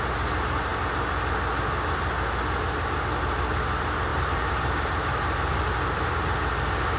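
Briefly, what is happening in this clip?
JR West Kiha 187 series diesel multiple unit running slowly along the track, a steady diesel rumble.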